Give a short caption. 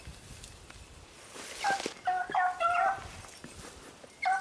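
Beagles baying on a rabbit's scent trail.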